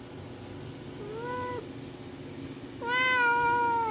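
Tuxedo kitten meowing twice for attention: a short, fainter meow about one and a half seconds in, then a louder, longer meow near the end. A steady low hum runs underneath.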